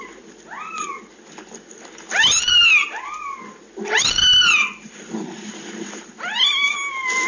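Day-old kittens mewing: about seven short, high, rising-then-falling cries, two of them much louder in the middle and a longer drawn-out one later.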